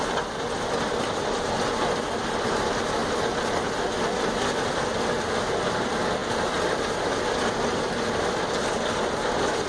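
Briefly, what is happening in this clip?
New Holland 489 haybine mowing thick orchard grass at speed behind a tractor: cutter, reel and conditioner rolls running together with the tractor engine in a steady, even mechanical noise. A properly set-up haybine running as it should under a heavy crop.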